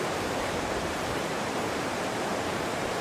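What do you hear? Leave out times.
Mountain stream rushing in a steady, even roar as it pours over smooth granite slabs, heard close to the water.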